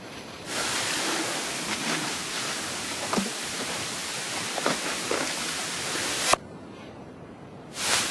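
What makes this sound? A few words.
footsteps in leaves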